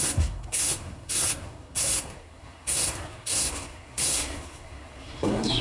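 Aerosol spray-paint can spraying purple paint onto a bicycle frame in short hissing bursts, about seven of them at roughly two a second. The bursts stop a little past the middle, and near the end a steadier, lower noise comes in.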